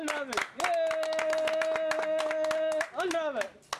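Quick, steady hand clapping by a man. About a second in, a voice holds one long even note for roughly two seconds over the claps, with voice heard either side of it.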